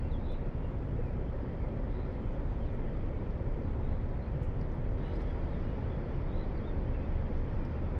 at the edge, mariborski otok, river drava - water flow, dam outlet, distant thunder
(Sony PCM D50, Primo EM172)
Maribor, Slovenia, 10 April 2017, 17:35